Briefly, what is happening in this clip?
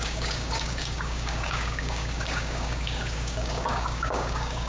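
Tap water running and trickling onto a wet steel fish-cleaning counter while eels are being filleted, over a steady low hum.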